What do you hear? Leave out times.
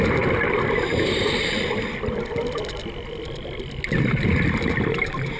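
Scuba regulator breathing heard underwater.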